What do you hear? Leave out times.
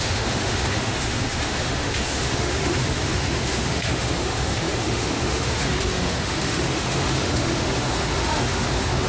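Torrential tropical rain pouring steadily, with a low rumble underneath and a few sharp ticks of drops.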